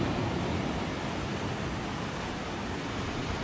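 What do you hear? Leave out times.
Ocean surf breaking and washing over rocks: a continuous rush of water that swells and eases slowly, with wind buffeting the microphone.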